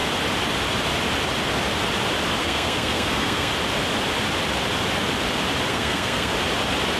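Waterfall cascading over rock ledges: a steady, unbroken rush of white water.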